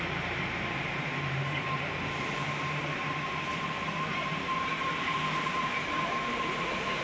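Osaka Monorail 3000-series train pulling out of the station and gathering speed past the platform, its drive running with a steady high whine over a low hum.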